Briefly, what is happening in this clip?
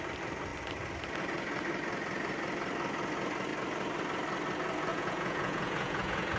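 Isuzu Forward N55 truck's 3.0-litre diesel engine idling steadily.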